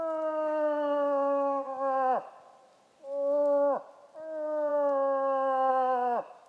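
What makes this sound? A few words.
moose call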